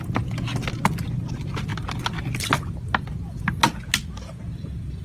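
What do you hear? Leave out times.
Irregular sharp clicks and knocks as a plastic water bottle is handled and tipped against a woven bamboo fish basket, heard over a low steady hum.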